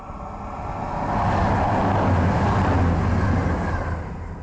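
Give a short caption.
CrossCountry Voyager diesel multiple unit running through the station at speed without stopping.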